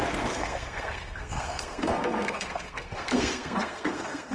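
Water lapping and splashing around a small boat, with a few short, sharp splashes.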